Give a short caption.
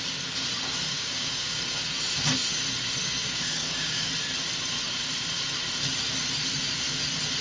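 Mini Kossel Pro delta 3D printer running a print: its stepper motors whir and shift in pitch as the print head moves, over a steady hum with thin high whines.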